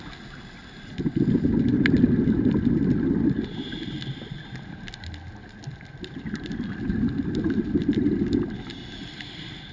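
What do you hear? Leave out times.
Scuba diver breathing through a regulator underwater: a short hissing inhale.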